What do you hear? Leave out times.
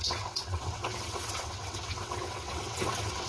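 Bread-and-potato cutlets deep-frying in hot oil in a kadhai.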